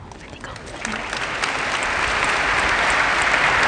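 Audience applause in a large hall. It starts faint about a second in and swells steadily.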